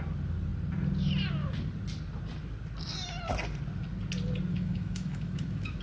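Three-week-old kitten mewing twice: thin, high cries that slide down in pitch, about half a second in and again about two and a half seconds in, faint overall.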